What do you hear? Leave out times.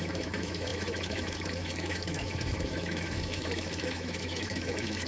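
Water pumped through a hybrid PV-thermal solar panel's cooling circuit, running and splashing steadily, with a steady low hum underneath.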